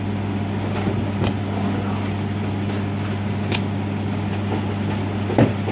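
Steady low electrical hum, with a few light clicks and knocks from soldering-iron work on a circuit board; the sharpest knock comes nearly five and a half seconds in, with another just after it.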